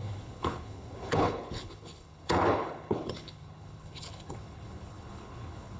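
About five sharp knocks and clacks of a cleaver and cut pieces of fried chicken on a wooden chopping block and a glass dish. The loudest knock comes about two and a half seconds in, with a short ring after it.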